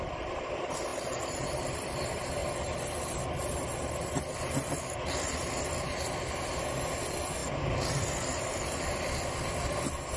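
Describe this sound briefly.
Wood lathe running while a turning tool cuts into a spinning wood blank: a steady scraping hiss as shavings peel off, with the lathe's motor hum underneath.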